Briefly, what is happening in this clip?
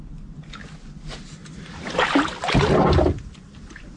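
Water splashing and sloshing with knocks against the hull of a plastic fishing kayak as a hooked channel catfish is brought in and landed.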